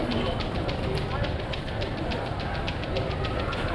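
Nasi goreng being stir-fried in a wok: a metal spatula clatters against the wok several times a second over a steady frying hiss.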